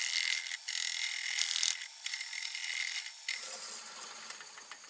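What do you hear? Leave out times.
Metal lathe running and turning a blank steel caliper bracket in its chuck.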